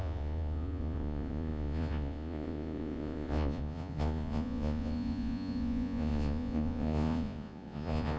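New Way Mamba automated side-loader refuse truck cycling its arm. The engine steps up to a higher, steady speed about four and a half seconds in to drive the hydraulics as the arm lifts a cart. Sharp clanks and knocks come from the cart and arm against the hopper, the last ones near the end as the cart is tipped and the load drops in.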